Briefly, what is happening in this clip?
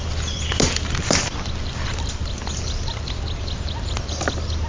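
Sharp wooden knocks of a bamboo stake being pounded into the ground.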